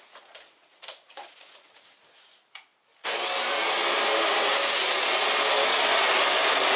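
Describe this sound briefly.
Vax Mach Air Revive upright bagless vacuum cleaner running steadily on a low-pile rug, with its motor and spinning brush bar.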